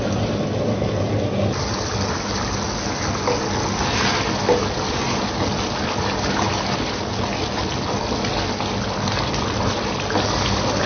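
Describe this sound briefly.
Chopped tomatoes simmering into sauce in a frying pan, a faint steady bubbling, with a few light knocks of a wooden spoon stirring.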